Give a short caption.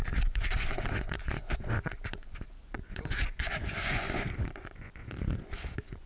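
Handling noise from an action camera being picked up off the snow and moved around.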